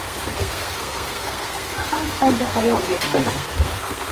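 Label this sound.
frying pan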